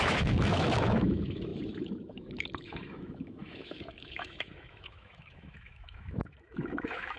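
A loud splash of plunging into a swimming pool, lasting about a second and a half. It is followed by muffled underwater gurgling and bubbling, dulled by the water around the microphone, with a few louder swirls of water.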